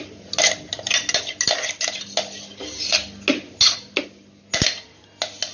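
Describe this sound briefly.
A metal spoon scraping and knocking against the inside of a mixer-grinder jar, scooping out thick blended mango ice cream mix: irregular clinks and scrapes, often in quick runs.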